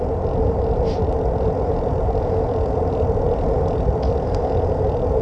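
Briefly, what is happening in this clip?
Steady riding noise from a moving bicycle: tyres rumbling on a paved trail, with wind buffeting the handlebar-mounted camera's microphone.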